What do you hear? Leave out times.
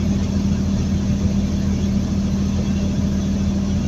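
A truck's diesel engine drones steadily, heard from inside the cab over tyre and road noise. The truck is pulling up a grade at a constant speed.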